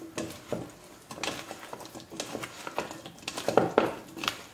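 A spatula stirring diced potato salad in a stainless steel bowl: irregular soft scrapes and clinks against the metal, with a few louder knocks near the end.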